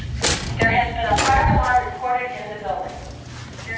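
Wheelock speaker strobe playing the fire alarm's recorded female voice evacuation message. It is cut across by two sharp clacks about a second apart, near the start, which fit a door's panic bar and latch.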